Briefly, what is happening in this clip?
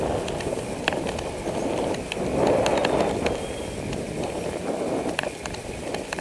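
Riding noise of a moving bicycle.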